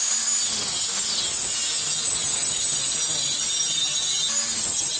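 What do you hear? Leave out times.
Handheld angle grinder with an abrasive cut-off disc cutting through chainsaw bar steel: a steady, loud, high-pitched whine and grinding hiss, its pitch wavering as the disc bites under load.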